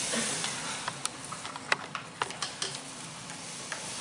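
A wooden turntable under a game board spins with a soft whir that fades over the first second. Then come several light clicks as plastic pawns are tapped across the board.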